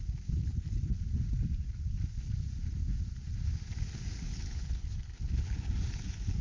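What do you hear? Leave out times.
Wind buffeting the camera microphone during a ski descent, a loud gusting rumble throughout.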